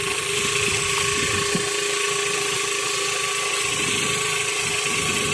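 Engine of a small outrigger fishing boat running steadily: an even hum with a constant whine, and a single brief knock about one and a half seconds in.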